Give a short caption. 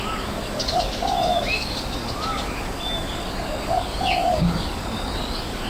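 Several birds calling at once.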